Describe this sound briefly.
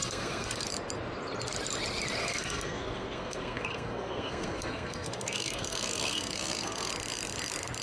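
Spinning reel being cranked against a fighting fish on light braided line, its gears giving a fast, steady run of ticking.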